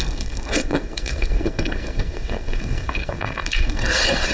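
A person chewing and eating steamed chicken momo, with irregular wet mouth clicks and smacks.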